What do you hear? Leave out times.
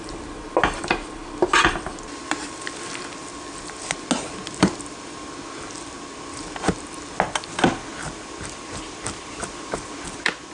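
A utensil stirring rice in a rice cooker's inner pot, with scattered scrapes and taps.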